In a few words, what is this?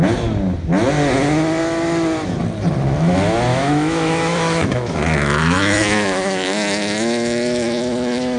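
rally car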